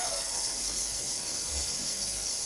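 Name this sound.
rooster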